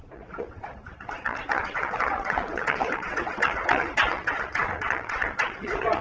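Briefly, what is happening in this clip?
A man speaking very rapidly in a dense, nearly unbroken stream.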